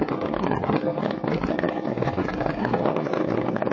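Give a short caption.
Cyclocross bike ridden fast over bumpy grass: a steady rumble of tyres and rattling, with frequent small knocks. Wind buffets the microphone throughout.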